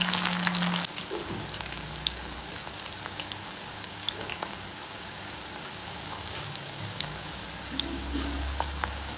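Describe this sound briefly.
Batter-coated ivy gourd (dondakaya) pieces deep-frying in hot oil in a metal kadai: a loud, crackling sizzle that starts suddenly as they go into the oil.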